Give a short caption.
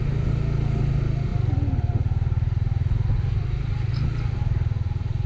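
Honda CB150X's single-cylinder engine running at low speed on an off-road ride across grass, its steady low rumble rising and falling with the throttle.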